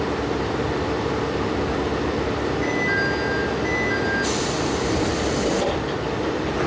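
Diesel railcar's engine idling steadily. About three seconds in, a two-note ding-dong chime sounds twice, followed by a loud hiss of air that ends in a thump, as the doors close.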